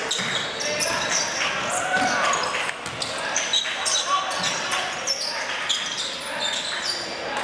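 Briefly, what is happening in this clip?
A basketball bouncing on a hardwood gym floor during play, with players calling out and the echo of a large sports hall.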